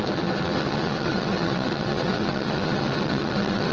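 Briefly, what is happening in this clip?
State Railway of Thailand diesel-electric locomotive No. 4118 idling while stopped at a platform: a steady engine drone with a strong hum, unchanging throughout.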